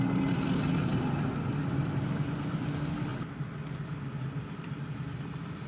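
An engine running steadily and growing gradually quieter.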